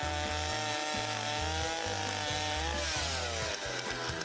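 Petrol-powered ice auger running at speed as it bores a hole through lake ice, with water welling up through the hole. About three seconds in, its engine note falls as the engine slows down.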